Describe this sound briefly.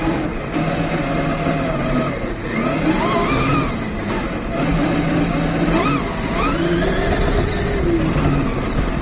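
Traxxas E-Maxx electric RC monster truck's motor and gear drivetrain whining, its pitch rising and falling again and again with the throttle.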